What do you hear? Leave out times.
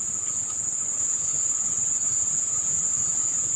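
Steady chorus of insects: one continuous shrill high note, with a fainter lower steady note beneath it.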